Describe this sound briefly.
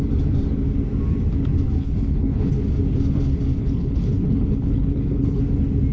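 Passenger train in motion heard from inside the carriage: a steady low rumble.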